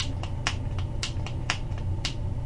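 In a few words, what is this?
flashlight switch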